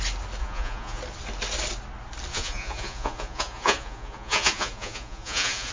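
Cardboard trading-card blaster box being opened and its foil packs pulled out and set down on the table: a run of sharp clicks and taps with a few short rustles.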